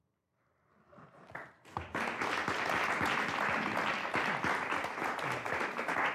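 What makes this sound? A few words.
applause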